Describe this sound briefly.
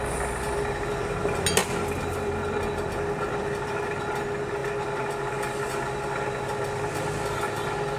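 Metal lathe running steadily while turning a large steel air shaft held in a steady rest, with a constant hum.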